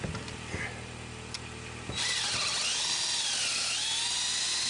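An 18-volt cordless drill with a half-inch high-speed-steel bit starts about two seconds in and runs, drilling through the hole in a steel U-bracket into a timber post. Its motor whine rises and falls in pitch as the trigger and load change. Before it starts, a few light clicks.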